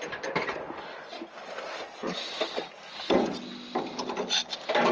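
Socket and extension worked against the front tie rod and steering knuckle of a Ford Raptor, with scattered metal clicks and scraping. About three seconds in, a sharp knock is followed by a steady low motor hum.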